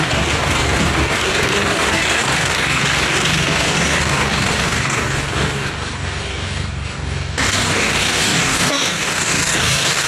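Tractor diesel engine running with a steady low beat. The sound changes abruptly about five and a half and about seven and a half seconds in, with a brief louder peak about eight and a half seconds in.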